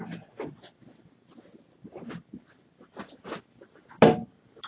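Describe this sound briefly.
Handling noise near the microphone.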